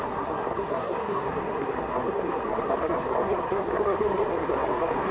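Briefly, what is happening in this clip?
Västtågen electric multiple unit approaching and running in alongside the platform.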